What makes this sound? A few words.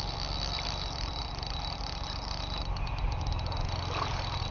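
fishing reel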